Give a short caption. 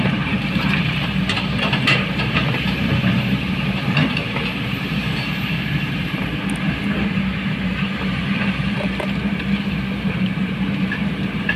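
Diesel engines of Kobelco hydraulic excavators running steadily as they dig and load earth.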